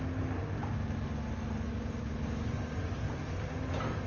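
Cat 320D hydraulic excavator's diesel engine running steadily with a low rumble and a held hum as the boom moves, with a single knock about four seconds in.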